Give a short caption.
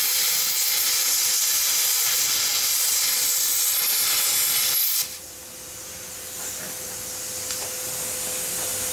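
Plasma cutter cutting out a rubber-metal suspension-arm bushing.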